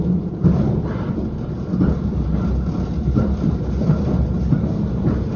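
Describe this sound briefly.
Inside a moving passenger train coach: the steady rumble of the wheels running on the rails, with a low hum and scattered knocks and clatter from the track.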